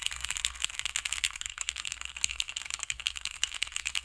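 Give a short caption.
Fast, continuous typing on a Piggy60 60% custom mechanical keyboard with lubed and filmed SP Stars Meteor White switches and no case foam, giving a clacky sound.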